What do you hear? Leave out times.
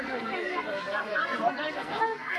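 Several people talking over one another: close, steady crowd chatter.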